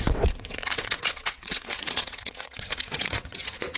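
Thin clear plastic wrap crinkling and crackling irregularly as a stack of board game cards is handled and slid back into it, with a dull handling knock at the start.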